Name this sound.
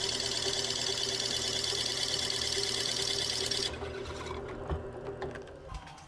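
drill press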